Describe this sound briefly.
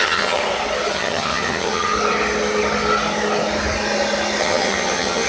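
Hand-held hair dryer running steadily.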